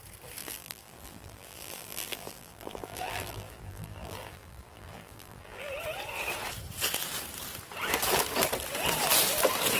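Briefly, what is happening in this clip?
Electric motor and gear whine of RC scale crawlers driving over logs and dry leaves, a thin wavering whine rising and falling with the throttle, mixed with crunching leaves and footsteps.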